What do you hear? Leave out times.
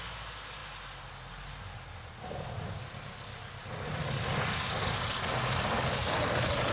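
Single-engine high-wing taildragger plane landing on a dirt strip.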